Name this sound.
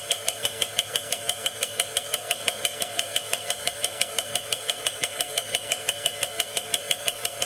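electric motor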